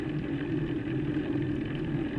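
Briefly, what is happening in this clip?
Steady low rumble of road and wind noise picked up by a bicycle-mounted camera during a slow, steep climb.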